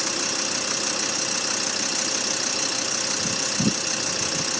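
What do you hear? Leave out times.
Steady engine hum, as of an engine idling.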